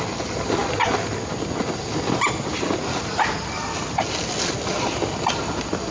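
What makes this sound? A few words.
animal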